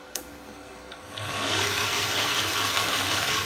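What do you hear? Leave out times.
CNC-converted Emco Maximat lathe running a threading-cycle program. The Z-axis stepper motor whines through two short carriage moves, its pitch ramping up and down at each start and stop.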